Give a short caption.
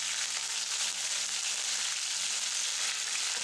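Curry leaves, green chillies and mustard seeds sizzling loudly and steadily in hot oil in a nonstick kadai, stirred with a wooden spatula: the tempering (tadka) stage of the dish.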